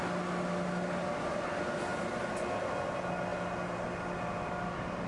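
Amtrak AEM-7 electric locomotive passing close by, a steady hum of several tones over the rumble of its wheels on the rails.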